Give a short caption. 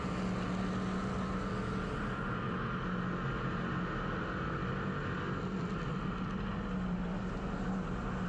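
Street stock race car engine running hard at steady high revs, heard from inside the car's cockpit over the din of the cabin.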